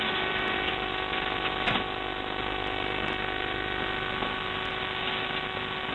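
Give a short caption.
A loud, steady buzzing hum over a dense hiss, unchanging throughout.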